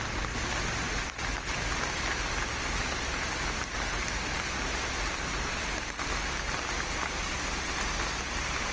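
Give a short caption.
Heavy rain falling steadily, an even, unbroken hiss.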